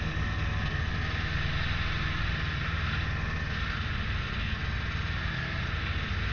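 Ski-Doo snowmobile running at speed across snow, a steady engine and track noise that swells briefly about one and a half seconds in, then eases off.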